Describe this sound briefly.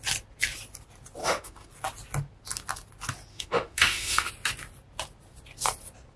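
Paper planner-sticker sheets being slid, shuffled and spread across a desk by hand.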